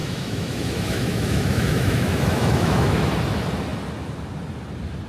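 Sea waves breaking on the shore: one wave swells up to a crash about one and a half to two and a half seconds in, then its wash fades away.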